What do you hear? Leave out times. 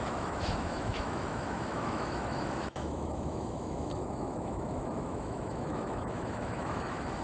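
Steady outdoor ambience dominated by wind noise on the microphone, with a faint high drone.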